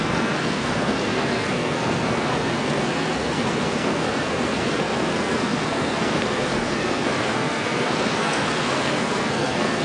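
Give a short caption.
Steady rushing noise, even across low and high pitches, with no tone or rhythm in it.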